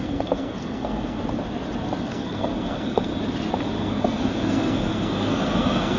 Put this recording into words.
Die Herrengasse liegt Mitten im Zentrum von Graz und ist die größte Einkaufsstraße. Die Aufnahme wurde exakt in der Mitte der Herrengasse mit einem H2n zoom gemacht.